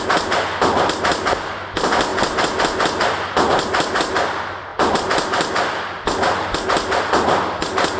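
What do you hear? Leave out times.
Gunshots from a 9mm AR-9 pistol fitted with a muzzle brake, inside an indoor range.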